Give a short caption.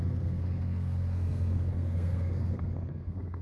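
The engine of a small fishing ferry boat running steadily under way, a deep, constant drone, with wind buffeting the microphone.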